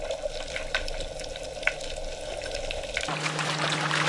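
Water streaming and splashing as a set net packed with mackerel and horse mackerel is hauled up out of the sea. A little past three seconds in, the sound changes suddenly: a steady low engine hum from the boat comes in under brighter splashing.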